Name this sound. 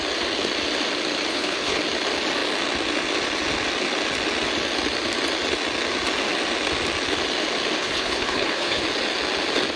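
radio static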